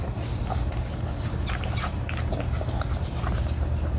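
A calf slurping blueberry water from a plastic cup held to its mouth: a run of short, irregular wet smacks and sucks.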